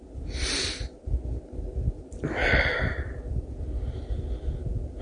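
A man's audible breaths close to the microphone: a short one about a second in and a longer, hissier one about three seconds in, over a low rumble.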